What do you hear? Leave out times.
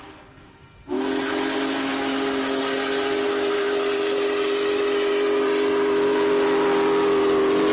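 Union Pacific Big Boy 4014's steam whistle sounding a chord of several tones in three blasts.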